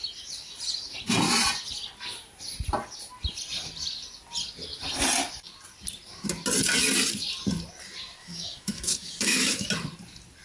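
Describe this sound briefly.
Small birds chirping steadily, broken several times by sharp clanks of metal cooking pots and a ladle being handled at a clay stove.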